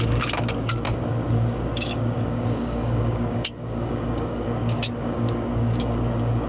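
Steady machine hum from running equipment, with sharp clicks and knocks from a gloved hand and a tool working at the air conditioner's housing and wiring, several in quick succession at the start and a few scattered later.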